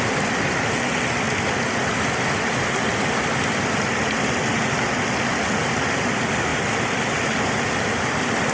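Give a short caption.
Shallow river water rushing and splashing over and around rocks, a steady, unbroken rush.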